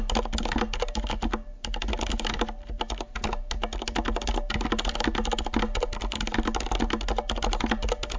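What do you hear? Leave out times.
Steady, fast typing on a Durgod Fusion mechanical keyboard fitted with Cherry Silent Red linear switches, PBT doubleshot keycaps and an aluminium plate.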